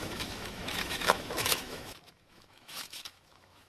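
Crinkling and rustling of medical packaging and gear being handled, with a few sharp crackles. It drops suddenly to a faint rustle about two seconds in.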